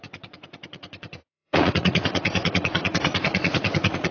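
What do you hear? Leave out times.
Motor boat's engine chugging in a fast, steady rhythm.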